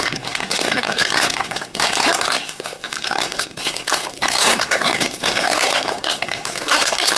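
Clear plastic packet crinkling and crackling without a break as hands unwrap a metal soft-close cabinet hinge from it.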